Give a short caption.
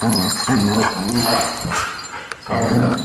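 Standard poodles vocalizing in rough play close to the microphone: several bouts of drawn-out, wavering calls with short gaps between them.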